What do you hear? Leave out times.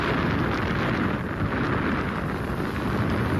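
Wind buffeting the microphone over the noise of a vehicle moving along the road, swelling and easing in gusts.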